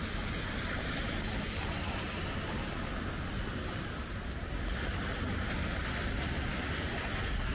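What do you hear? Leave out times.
Rainy city street ambience: a steady hiss of rain and tyres on wet pavement over a low traffic rumble.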